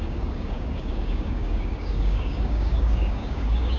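Outdoor ambience: an uneven low rumble that gets stronger about halfway through, with a few faint bird chirps above it.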